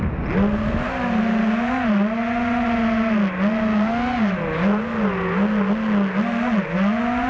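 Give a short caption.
FPV racing quadcopter's brushless motors and propellers whining, the pitch rising and falling constantly with the throttle.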